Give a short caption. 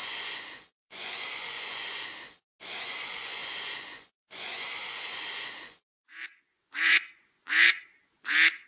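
Iguana hissing.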